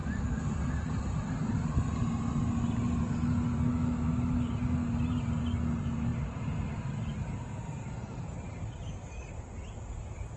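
Garbage truck's engine running as it drives away up the street, a low rumble with a steady drone that fades away over the last few seconds.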